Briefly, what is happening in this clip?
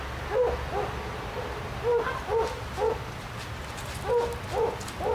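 A dog barking repeatedly in irregular bouts of two to four short, clear barks.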